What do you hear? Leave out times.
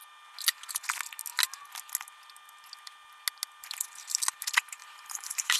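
Scattered light clicks and taps of hands handling test probes and tools on an amplifier's circuit board.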